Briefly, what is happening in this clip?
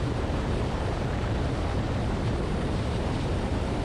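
2018 Nissan Armada driving at speed: steady road and wind noise with a heavy low rumble, unchanging throughout.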